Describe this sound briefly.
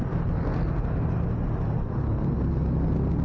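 Motorcycle engine running steadily at low speed, heard from the rider's seat, with a steady rush of wind and road noise.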